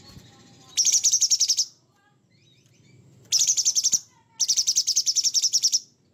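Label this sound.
leafbird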